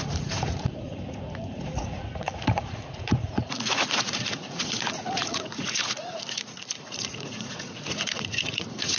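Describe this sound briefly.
Hands-on handling noises.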